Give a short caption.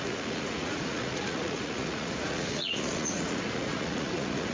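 Steady outdoor background noise with a few short, high bird chirps.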